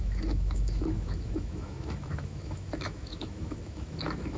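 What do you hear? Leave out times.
Soft, close-miked chewing and biting of garlic shrimp, with many small wet mouth clicks.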